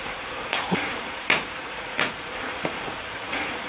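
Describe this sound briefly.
Fingernail picking at the edge of a sticker on a glossy cardboard box.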